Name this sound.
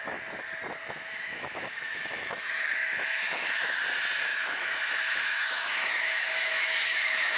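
jet engine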